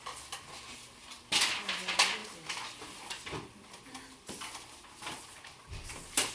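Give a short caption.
Room noise of a quiet classroom during seatwork: scattered small clicks, knocks and shuffles.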